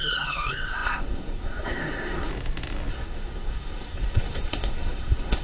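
A door's hinges creaking as the door swings open slowly: a long, wavering creak, then a second one that slides down and holds. A few faint clicks follow near the end.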